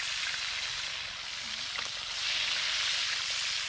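Fish frying in hot oil in a pot: a steady sizzle that swells louder about two seconds in.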